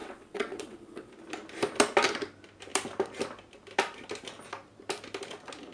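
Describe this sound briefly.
Irregular clicks and knocks of hard parts and tools being handled during a blender repair.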